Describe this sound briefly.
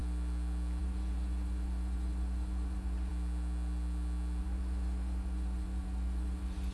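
Steady, low-pitched electrical mains hum with fainter higher tones above it. Nothing else sounds over it.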